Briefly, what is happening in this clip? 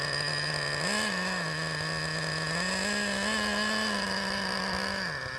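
Traxxas Revo 3.3's TRX 3.3 two-stroke nitro engine idling steadily.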